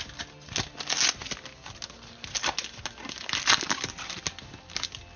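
A trading card pack wrapper crinkling and being torn open by hand, with irregular crackles and two louder rips, about half a second in and near three and a half seconds in.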